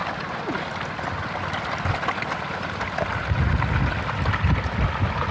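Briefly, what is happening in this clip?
Dense, continuous splashing and slapping of a mass of farmed catfish thrashing at the water's surface in a feeding frenzy over pellet feed.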